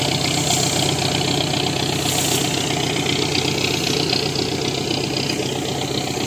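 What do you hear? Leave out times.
Fishing boat's engine running steadily as the boat travels, with water rushing past the hull.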